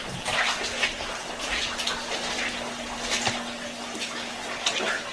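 Footsteps splashing through shallow standing water on a hard floor: irregular wet splashes at uneven intervals. A faint steady hum runs underneath for most of it.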